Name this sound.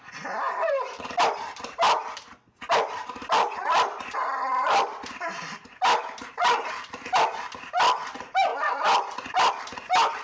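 dog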